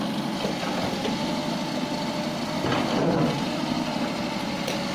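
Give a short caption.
Mahindra SX90 backhoe loader's diesel engine running under load, its note stepping up and down as the backhoe arm works. The bucket breaks up a brick wall.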